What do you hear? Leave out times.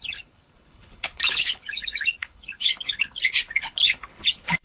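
Budgerigar warbling and chattering: a long run of fast chirps, clicks and squawks.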